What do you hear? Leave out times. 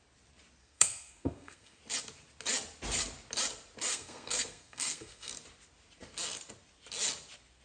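Hand work on a dismantled scooter engine's transmission side on a wooden workbench. A loud knock.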